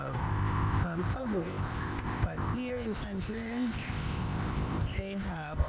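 Busy street traffic: cars, a van and a city bus driving past with a steady low rumble, and voices talking over it.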